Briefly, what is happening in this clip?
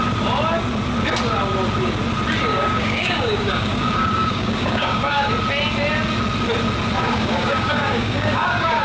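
A vehicle engine idling steadily, with indistinct voices talking over it.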